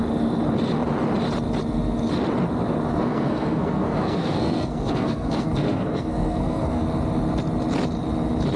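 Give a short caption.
Vittorazi Cosmos 300 single-cylinder two-stroke paramotor engine and three-blade propeller running steadily at cruise power in flight.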